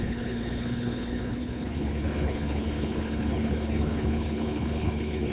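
Triumph Street Triple 675's inline three-cylinder engine pulling steadily at low revs in fourth gear at low road speed, picking up from almost a standstill. It gets slightly louder about one and a half seconds in.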